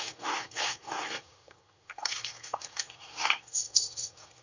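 A handheld object rubbed with a rhythmic rasp, about four strokes in the first second and a half, then after a short pause a scatter of faint rustles and clicks.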